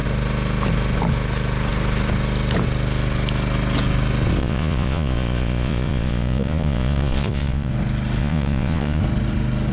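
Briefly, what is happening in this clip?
A boat engine running steadily with an even low hum, with scattered knocks and clicks from handling line and fish aboard.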